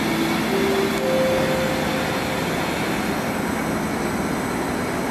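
A car ferry's engines and deck machinery running with a steady, even roar. A few short faint tones sound in the first couple of seconds.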